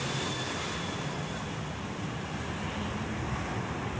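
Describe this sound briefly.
An airliner's engines running loud and steady as it passes.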